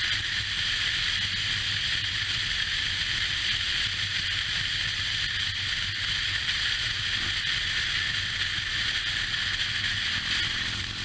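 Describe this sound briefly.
Motorcycle cruising at steady highway speed: a constant low engine drone under steady wind rush on the microphone.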